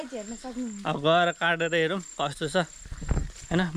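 A steady high-pitched insect trill from crickets or similar insects in dense vegetation, running unbroken under a man's talking, with a brief low rumble of wind or handling a little after three seconds in.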